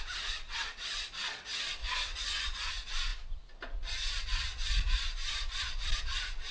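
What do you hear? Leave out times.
A scraper rasps back and forth across the steel griddle top in quick, repeated strokes, coming in several bursts with short pauses between.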